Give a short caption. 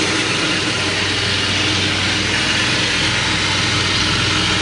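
Fall-Line wet-sanding ski tuning machine running steadily: a motor hum under an even hiss from its spinning sanding belts and wheel.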